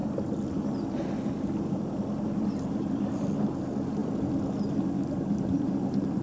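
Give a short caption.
Small fishing boat's outboard motor running steadily with a low hum, over the wash of river water.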